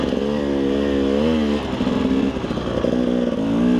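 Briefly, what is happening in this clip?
KTM 300 two-stroke dirt bike engine being ridden, revving up and down over and over as the throttle opens and closes, with its pitch rising and falling all the way through.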